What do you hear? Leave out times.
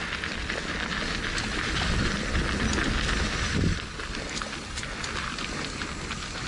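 Mountain bike rolling down a dirt trail: tyres on loose dirt and the bike rattling over bumps.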